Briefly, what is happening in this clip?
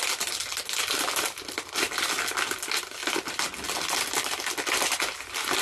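Snack packaging being crinkled and torn open by hand: a continuous run of rustling and sharp crackles.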